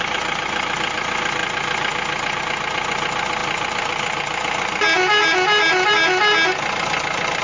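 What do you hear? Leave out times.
Truck engine sound idling steadily.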